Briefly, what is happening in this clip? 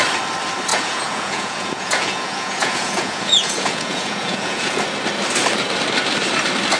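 GT22 diesel-electric locomotive running as it pulls a passenger train out.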